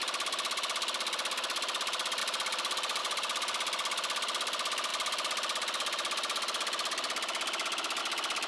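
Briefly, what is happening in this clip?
Small fishing boat's engine running steadily and loudly while trolling, with a constant whine over its rough running note.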